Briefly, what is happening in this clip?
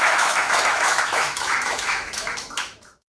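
Audience applauding.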